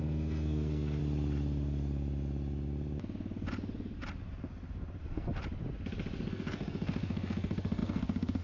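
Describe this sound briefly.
Motorcycle engines on a curving road.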